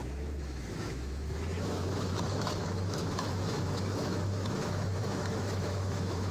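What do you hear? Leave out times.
Truck engine running with a steady low hum from inside the cab as the truck fords a shallow river, mixed with the rush of flowing water.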